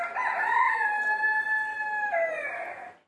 Fair poultry Barn chick rost various-007
Fair Poultry Barn Various chickens and rooters crowing and making noise.
Chickens, Roosters, Crow, Field-Recording, Morning